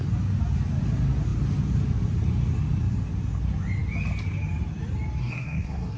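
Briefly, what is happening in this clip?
Banana leaves crinkling as hands open and fold a leaf-wrapped bundle of steamed matoke.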